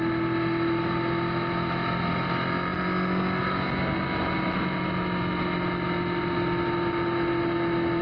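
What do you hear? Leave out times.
Kawasaki ZZR1400's inline-four engine running at steady motorway cruising speed over rushing wind and road noise.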